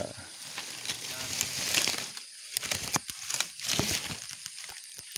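Dry grass nest material rustling and crackling as it is handled close up, a run of small irregular crackles that grows busier after about two seconds.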